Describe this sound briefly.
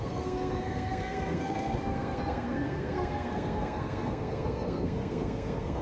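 Mumbai suburban electric local train running, heard from its open doorway: a loud, steady rumble of wheels on the track. Over it is the whine of the electric traction motors, rising slowly in pitch as the train gathers speed out of the station.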